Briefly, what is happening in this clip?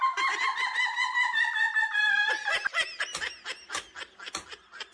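High, wavering laughter.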